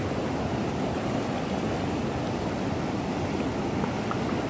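Fast, turbulent river rapids rushing steadily, an even wash of white-water noise.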